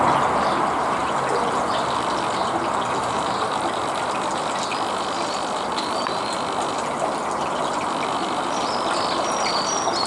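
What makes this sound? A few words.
birds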